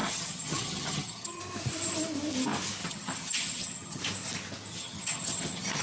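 Ginger Persian kitten giving one long, slightly falling whine-like cry lasting about two and a half seconds, over soft rustles and taps of fur and bedding as it is handled.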